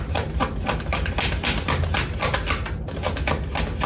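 A deck of tarot cards being shuffled in the hands: a quick, uneven run of light clicks and flicks as the cards slide against each other.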